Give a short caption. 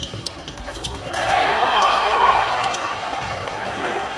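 Basketball game sound in an arena.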